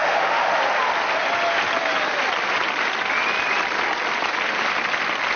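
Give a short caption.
Studio audience applauding steadily.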